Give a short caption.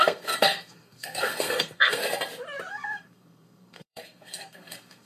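Eight-week-old husky/poodle mix puppy barking and growling in repeated bursts as she plays.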